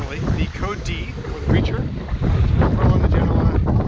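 Wind buffeting the microphone in a steady low rumble, with a man's voice talking over it in snatches.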